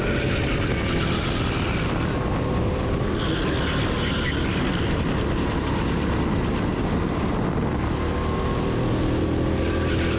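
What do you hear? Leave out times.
Go-kart engine running hard, heard from onboard the kart, its note rising and falling as it accelerates along the straights and slows for the corners.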